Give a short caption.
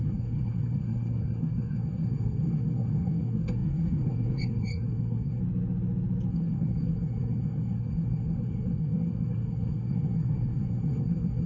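A vehicle engine running with a steady low drone.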